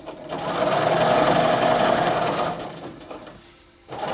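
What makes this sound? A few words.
sewing machine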